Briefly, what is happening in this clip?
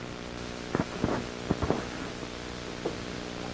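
Steady electrical hum with even overtones under a light hiss.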